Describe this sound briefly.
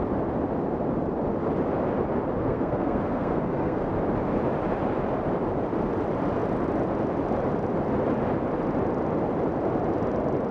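Steady rush of airflow over the camera microphone as the hang glider flies, an even, unbroken noise with no engine tone.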